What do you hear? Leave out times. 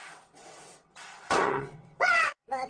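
A person blowing up a latex balloon by mouth.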